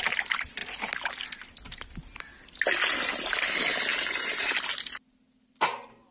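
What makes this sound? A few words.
water splashing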